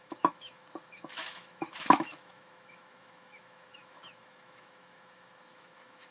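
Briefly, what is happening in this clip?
Guinea fowl pecking at food: scattered sharp taps.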